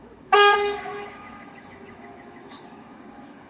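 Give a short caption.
Train horn from the approaching EN62A electric multiple unit.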